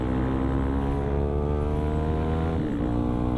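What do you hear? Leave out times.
Yamaha WR155R's single-cylinder four-stroke engine under way, revving up through the gears and easing off again and again, its pitch climbing with each pull and dropping at each shift or closing of the throttle.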